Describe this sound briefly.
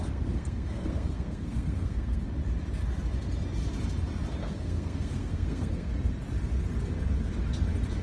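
Freight train cars rolling past in reverse. There is a steady low rumble of steel wheels on rail.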